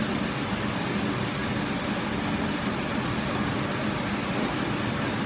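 Steady machinery hum and noise of a radiator factory workshop floor.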